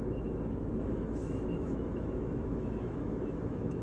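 Steady low rumble of engine and tyre noise heard inside a Toyota Land Cruiser cruising at a constant speed.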